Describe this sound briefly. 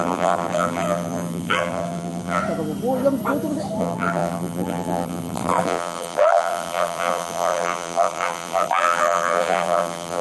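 Several boar-hunting dogs barking, many calls overlapping one another.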